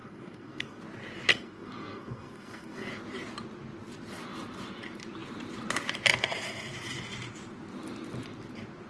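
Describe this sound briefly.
An old fishing knife cutting a sea bass fillet off the backbone on a plastic chopping board: soft scraping and slicing, with a few brief clicks of the blade.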